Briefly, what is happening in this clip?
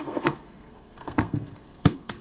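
Irregular small clicks, taps and rattles of plastic parts being handled and fitted as a video tape machine's housing and mechanism are reassembled by hand.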